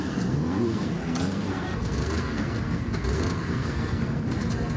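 Several dirt bike engines running at idle under a crowd's chatter.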